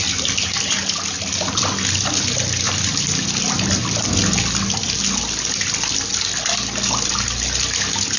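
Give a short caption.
Small homemade decorative waterfall: a thin stream of water falling and splashing steadily into a shallow basin, a constant hiss.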